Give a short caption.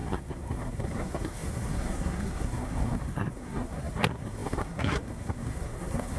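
Heavy wind buffeting the microphone of a moving motorcycle, in uneven gusts, with a steady low rumble of engine and road noise beneath it.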